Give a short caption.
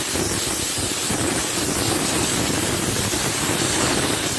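Pressure washer jet hissing as it blasts a cylinder head clean.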